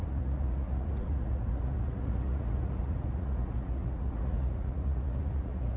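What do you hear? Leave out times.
VDL Futura coach driving on the motorway: steady low rumble of engine and road noise heard from the driver's seat.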